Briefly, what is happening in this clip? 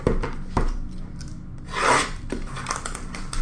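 Cardboard trading-card box and its paper packaging being handled and opened: intermittent rustling, scraping and sharp little clicks of card stock, in bunches with short pauses between.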